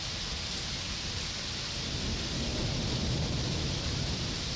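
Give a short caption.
Steady hiss of rain falling during a thunderstorm.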